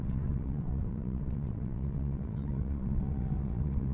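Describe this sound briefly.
Steady low roar of a Boeing 737-800's engines and airflow, heard inside the passenger cabin on final approach.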